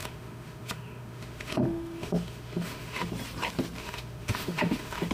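A soft ball of bread dough is set down in a glass bowl with one dull thud about two seconds in, and the bowl rings briefly. Light irregular knocks and rustles follow as a cloth is laid over the bowl.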